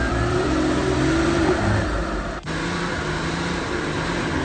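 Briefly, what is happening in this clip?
Nissan Patrol GR 4x4's engine revving up and down as it pushes through deep snow.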